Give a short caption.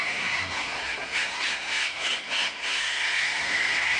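Small electric motor of a toy dump truck whining with a slowly wavering pitch, with rolling and scraping noise as the truck moves across a wooden floor.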